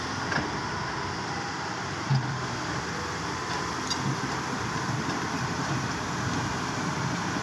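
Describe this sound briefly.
Hyundai crawler excavator's diesel engine running steadily under hydraulic work, with a faint steady whine and occasional metallic clanks from the tracks and bucket.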